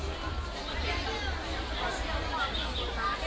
School and community residents sports competition